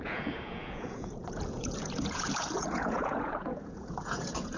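Sea water sloshing and splashing against the side of a boat hull close to the microphone, uneven and splashy, with a sharp slap about two seconds in.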